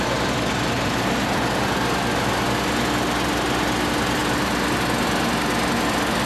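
CLAAS Tucano 430 Montana combine harvester's diesel engine running at a steady speed. A faint steady whine comes in for a few seconds midway.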